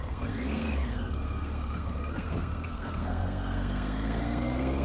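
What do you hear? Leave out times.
Triumph Tiger 800's three-cylinder engine accelerating under way.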